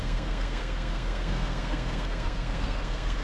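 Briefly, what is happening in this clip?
Steady engine and road noise inside the cab of a 2010 Toyota Hilux pickup driving in heavy rain, with rain hissing on the windscreen and body.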